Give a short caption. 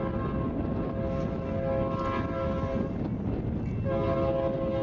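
BNSF freight locomotive's air horn sounding a chord in four blasts, long, long, short, long: the standard grade-crossing signal.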